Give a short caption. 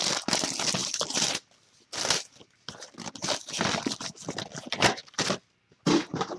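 Plastic shrink wrap being torn and crumpled off sealed boxes of trading cards: irregular crinkling rips with sharp crackles, broken by short pauses.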